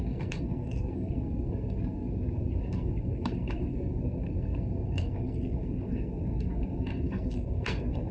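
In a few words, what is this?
snack packet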